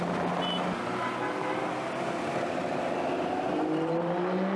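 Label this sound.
car engine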